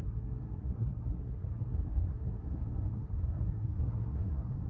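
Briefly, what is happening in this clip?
Car driving on a road: a steady low rumble of engine and tyre noise.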